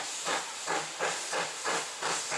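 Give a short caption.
LBSCR E4 0-6-2T steam tank locomotive B473 pulling away under steam.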